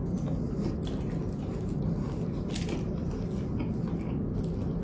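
A person biting into and chewing a hand-breaded fried chicken sandwich, heard as faint, scattered chewing clicks and squishes close to the microphone.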